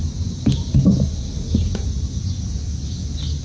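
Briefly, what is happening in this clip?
About half a dozen soft knocks and taps.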